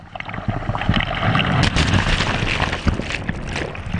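Shallow surf washing around and over a camera held at the waterline: a steady rush of churning, foaming water broken by many small splashes.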